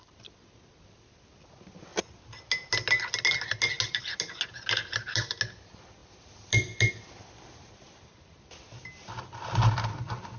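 Metal teaspoon stirring a drink in a ceramic mug, clinking rapidly against the sides for about three seconds, then two more taps a second later. Near the end, a softer rubbing noise as the mug is picked up.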